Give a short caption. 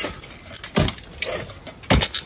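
A small folding shovel digging into dry, crumbly soil: repeated scraping and crunching strokes as the blade cuts in and dirt is lifted.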